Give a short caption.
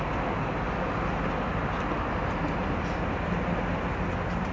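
Steady background of low machinery drone and rushing noise, with faint voices mixed in.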